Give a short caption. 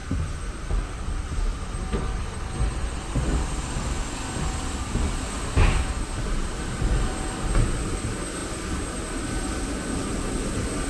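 Footsteps and a low, uneven rumble from walking down an airport jet bridge.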